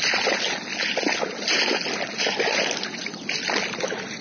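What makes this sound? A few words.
footsteps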